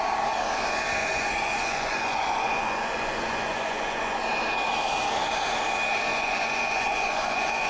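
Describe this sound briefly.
Handheld hair dryer running steadily on wet acrylic paint, a constant blowing rush with a thin high whine, its level dipping slightly now and then as it is moved over the canvas.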